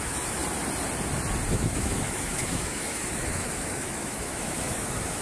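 Surf breaking over a rocky shelf and washing around the hull of a grounded sailboat, a steady rushing of water, with wind rumbling on the microphone.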